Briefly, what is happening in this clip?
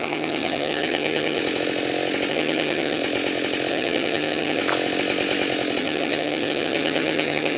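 Husqvarna 572XP two-stroke chainsaw bucking a dead fir log into firewood.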